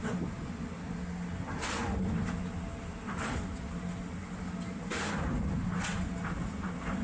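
Container-handling machinery on a container ship: a steady low hum with a series of metal clanks and knocks as a gantry crane's spreader works the hold. The loudest clanks come about one and a half and four and a half seconds in, with lighter knocks between and quick ticks near the end.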